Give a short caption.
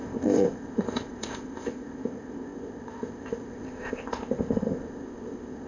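Hands working the keyless chuck of a cordless drill.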